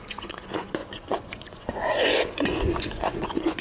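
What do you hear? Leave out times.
Close-up eating sounds: chewing mouthfuls of sauce-mixed rice, with wooden chopsticks clicking and scraping against a stainless steel bowl.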